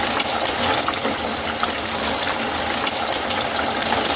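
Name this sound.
frying oil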